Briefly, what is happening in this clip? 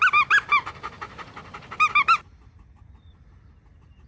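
A dog panting fast.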